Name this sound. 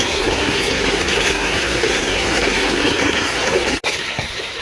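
stream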